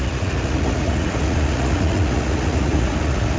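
Steady road and engine noise inside a moving truck's cab: a low drone with tyre and wind hiss over it.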